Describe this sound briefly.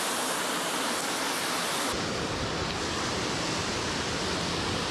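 Mountain creek water rushing steadily over rocks.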